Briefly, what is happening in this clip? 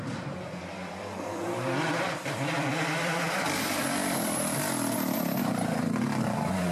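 Rally car engines revving hard past the camera, the pitch climbing under acceleration and falling back on lift-off and braking several times over.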